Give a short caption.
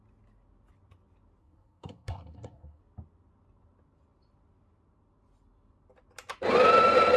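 A paper coffee bag rustles and crinkles as it is handled, with scattered small clicks.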